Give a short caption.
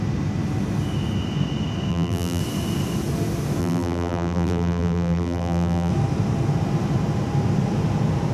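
London Underground 1992 stock train running into the platform, its motor whine falling steadily in pitch as it slows.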